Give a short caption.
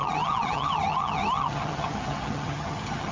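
A police siren yelping briefly.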